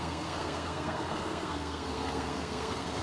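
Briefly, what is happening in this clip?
Diesel engines of hydraulic tracked excavators running steadily under digging load, with a few sharp knocks of steel on earth and rock.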